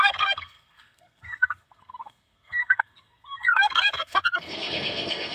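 Domestic turkeys gobbling: quick warbling gobbles with softer calls between them, the biggest right at the start and again about three and a half seconds in. Near the end it cuts to a steady hiss with high chirping.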